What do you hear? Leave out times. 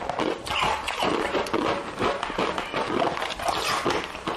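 Close-miked crunching and chewing of frozen ice, two eating tracks layered over each other: a dense, continuous stream of crunches and crackles.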